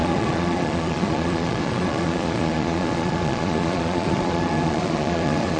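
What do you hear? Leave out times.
Heavy forging machinery running: a steady, dense mechanical noise with a few held whining tones and no distinct hammer blows.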